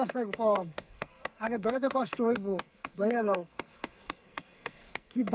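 A stick beating a woven bamboo winnowing tray (kula) in a steady rhythm of about four sharp taps a second, a ritual beating meant to drive off evil spirits. A woman chants the same short syllable-phrase over and over in bursts along with it.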